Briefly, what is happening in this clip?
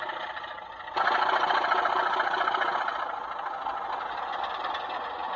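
Sound-fitted model Class 24 diesel locomotives playing recorded Sulzer diesel engine sound through their small onboard speakers, running steadily.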